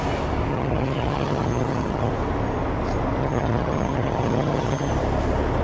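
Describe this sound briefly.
Highway traffic with trucks driving past.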